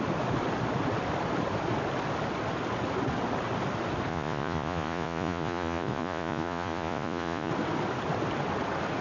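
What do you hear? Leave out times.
Steady rush of flowing water, a river ambience.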